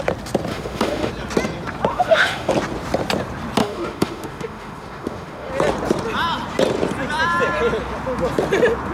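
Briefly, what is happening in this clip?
Soft tennis rallies: sharp pops of rackets striking the soft rubber ball and the ball bouncing on the court, at irregular intervals, with players' voices calling out between shots.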